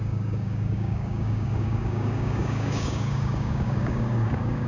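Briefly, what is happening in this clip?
A car engine running while driving: a steady low drone.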